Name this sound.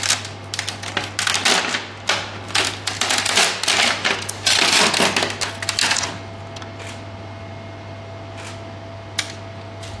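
3D print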